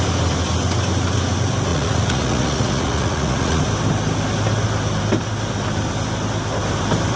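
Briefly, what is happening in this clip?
Heavy diesel truck engine running steadily, heard from inside the cab while the truck drives slowly.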